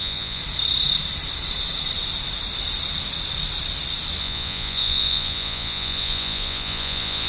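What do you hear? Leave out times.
Night ambience: a low steady wind rumble under continuous cricket trilling.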